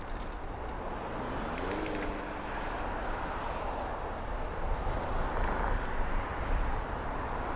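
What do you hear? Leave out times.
Riding noise from an electric mountain bike under way: wind rushing over the helmet-mounted action camera's microphone and tyre noise, a steady rush that rises and falls in gusts.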